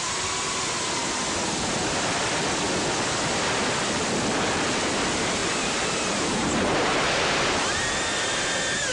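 Cinequeen FPV quadcopter's motors and propellers whining over loud wind rush, as picked up by its onboard camera. The motor whine rises and falls in pitch, climbing to a higher, steadier whine about seven and a half seconds in and dropping again near the end.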